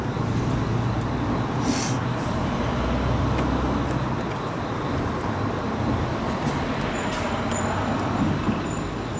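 Steady hiss of road traffic, with a brief sharp noise about two seconds in.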